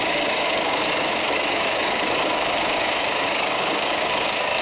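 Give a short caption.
DeWalt 20V cordless impact wrench hammering without let-up on a stubborn engine mounting bolt that does not come out.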